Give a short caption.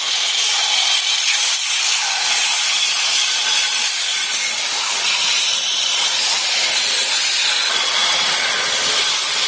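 A belt grinder's abrasive belt grinding a hand-forged iron blade blank, taking the black forge scale off the steel.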